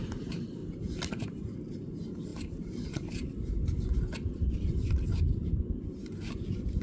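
Stack of Topps baseball cards being flipped through by hand: faint, irregular slides and light clicks of card stock, the sharpest about a second in, over a steady low hum.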